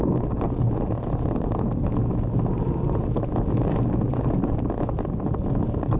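Wind rushing over the camera microphone as a mountain bike descends a rough dirt trail, with many quick rattles and knocks from the bike jolting over the ground.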